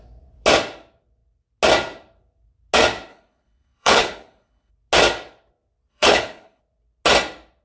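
Hammer blows on metal: ten sharp, evenly spaced strikes about one a second, each ringing briefly, the last few a little quieter.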